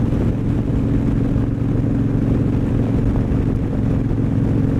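Victory Vegas motorcycle's V-twin engine running steadily while cruising on the highway, with wind rushing over the microphone.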